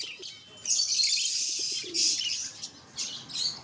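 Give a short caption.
Many small caged birds chirping and twittering at once, a dense, busy chatter of short high calls with only brief lulls.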